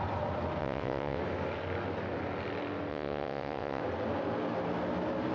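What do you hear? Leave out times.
Big motorcycle engines running together in a loud, steady drone, with pitches that waver slightly.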